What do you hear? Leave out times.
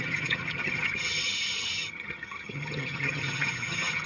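Scuba diver breathing through a regulator underwater: a short hiss on each inhale.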